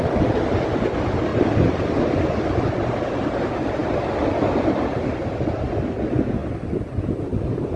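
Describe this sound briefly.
Sea surf breaking and washing up over sand, rising and falling in surges, with wind on the microphone.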